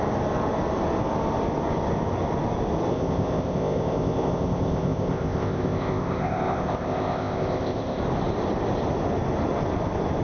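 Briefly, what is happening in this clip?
Stock-car engine running under load, heard from a camera mounted outside on the car, with a dense steady roar of wind and road noise. The engine note slowly rises and falls through the lap.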